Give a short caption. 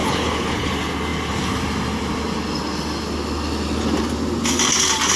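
Diesel engines of a crawler excavator and tractors running steadily.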